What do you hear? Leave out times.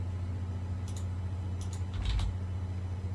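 Computer keyboard keystrokes and mouse clicks: a scattered handful of short, sharp clicks.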